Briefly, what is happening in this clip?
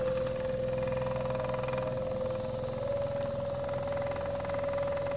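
A carpet-washing machine's motor running with a loud, steady whine over a low hum while dirty brown wash water drains out of its stainless-steel outlet pipe.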